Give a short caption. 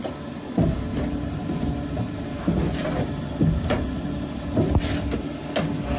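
Electric-motor-driven horizontal paddle mixer running with a steady hum while a metal hand scraper knocks and scrapes irregularly against its steel trough and paddles, pushing in detergent powder.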